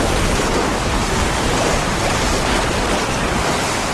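Steady rush of water along a sailing yacht's hull under sail, with wind buffeting the microphone.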